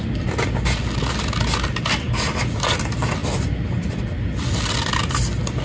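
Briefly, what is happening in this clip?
Scissors cutting through paper.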